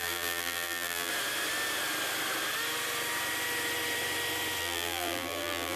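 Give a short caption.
Echo 58V battery-powered chainsaw cutting into a log: a loud, steady electric whine with the chain running, its pitch sagging and rising as the load changes.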